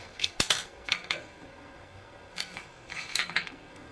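Small scissors snipping into a ball of dough to cut a decorative pattern, a series of short, irregular snips and clicks.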